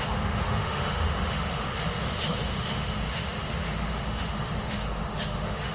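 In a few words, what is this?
birds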